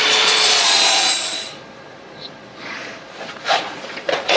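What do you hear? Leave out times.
Cordless angle grinder with an abrasive disc grinding a welded sheet-steel motor fan cover: a steady rasping grind with a wavering whine.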